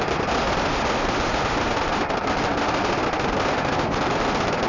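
A string of firecrackers going off in rapid, unbroken succession: a loud, dense crackle with no gaps.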